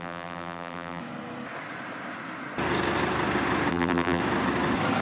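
Car engines and road traffic on a street. The sound jumps abruptly louder about three seconds in, to a steady engine hum.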